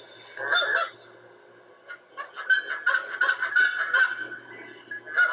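Honking bird calls, goose-like: a call right at the start, another about half a second in, a fast run of honks in the middle, and one more near the end.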